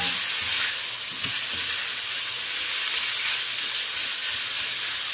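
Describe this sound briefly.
Squid, chicken and vegetables sizzling steadily in a stainless steel frying pan as they are stirred with a spatula, with a few soft scrapes.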